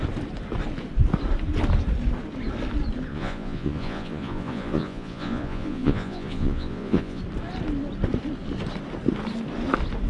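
Footsteps crunching irregularly on a stony dirt and gravel track, with faint voices.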